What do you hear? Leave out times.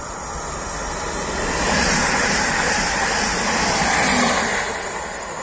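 Regional electric multiple unit train passing at speed on the rails.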